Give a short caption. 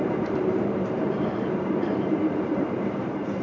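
Lodaya passenger train heard from inside its first-class carriage while running at speed: a steady rumble of wheels on the rails with a constant low hum, and scattered clicks and knocks.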